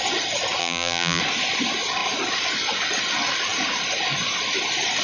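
River water rushing over rocks, making a steady, even rushing noise.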